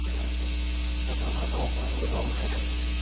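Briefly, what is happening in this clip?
Steady electrical mains hum, a low constant drone with no change in level, with faint scattered short ticks.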